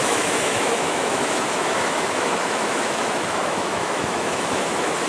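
Sea surf washing and breaking against the shoreline rocks: a steady, even rush of water, with some breeze on the microphone.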